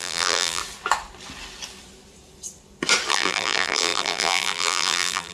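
Paper crinkling and rustling as it is handled, with a sharp crackle about three seconds in followed by a quick run of small crackles and clicks.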